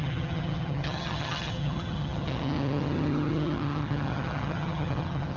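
A car engine idling with a steady low hum. About one and a half seconds in, an engine note rises, holds, then eases off.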